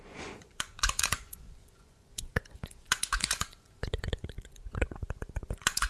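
Close-miked clicking from a small camera and a penlight worked at the microphone. Quick dense bursts of clicks come about every two and a half seconds, with scattered single clicks between them.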